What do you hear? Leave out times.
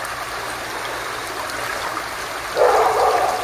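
Shallow river running over a riffle, a steady rushing of water.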